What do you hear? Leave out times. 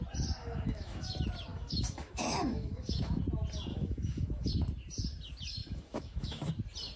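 Rustling and crackling of hair as a macaque picks through it with its fingers during grooming, close to the microphone, with a run of short high ticks throughout.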